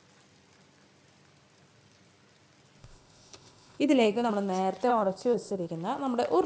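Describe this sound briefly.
Wooden spatula stirring and scraping crushed chicken and onion masala around a non-stick pan, faint, with scattered light ticks and a low frying sizzle.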